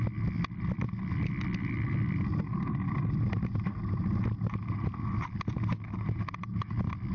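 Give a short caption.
Continuous loud rumble and rattle of a mountain bike rolling downhill over rocky dirt singletrack, heard through the mounted first-person camera's microphone.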